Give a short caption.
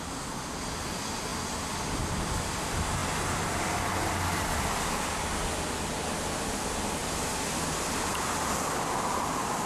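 Airbus A350-900's Rolls-Royce Trent XWB jet engines running at taxi power as the airliner taxis past.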